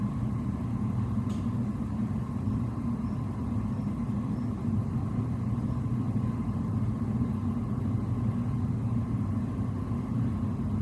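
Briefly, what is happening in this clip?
Steady low machinery hum of a ship under way heard on its enclosed bridge, the engine and ventilation drone carrying through the hull.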